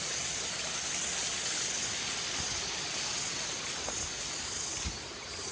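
Steady outdoor hiss of a tropical wooded valley, with a faint high insect drone over it. A soft low bump about five seconds in.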